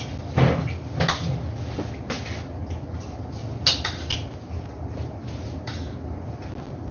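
Spoons and forks clinking and scraping now and then on ceramic plates during a meal, a few sharp clicks spread out over a low steady hum.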